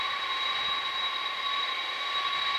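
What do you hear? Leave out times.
Jet engines of taxiing aircraft.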